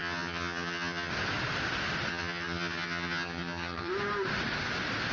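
Waterfall water rushing steadily over the rocks. About three and a half seconds in, a single drawn-out call rises and falls in pitch above the water.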